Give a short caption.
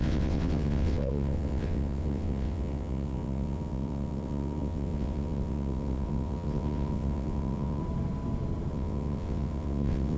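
MAN NG 313 articulated city bus's diesel engine and ZF gearbox under way. The engine rumbles and a gearbox whine rises as the bus pulls away.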